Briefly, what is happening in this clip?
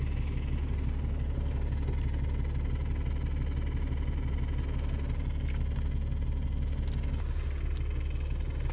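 An engine idling: a constant low rumble with a steady hum above it.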